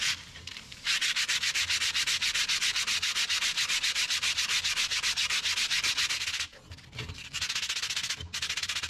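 Sandpaper rubbed by hand over a perforated metal sheet in fast, even back-and-forth strokes, a rasping hiss. After a few irregular strokes at the start, the rhythm settles; it pauses for under a second about three-quarters of the way through, then picks up again.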